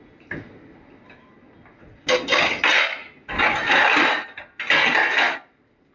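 Bathua-leaf pakora batter dropped into hot oil in a kadhai, the oil sizzling in three spells of hiss over the second half. A few faint clicks come before it.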